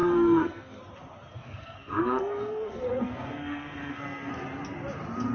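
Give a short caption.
Several cattle mooing.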